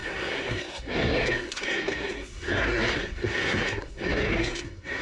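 Mountain biker panting hard after a long downhill run, rapid deep breaths a little faster than one a second, close to the microphone, with a few light clicks and rattles from the bike on the trail.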